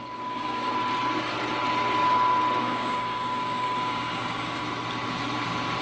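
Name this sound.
milling machine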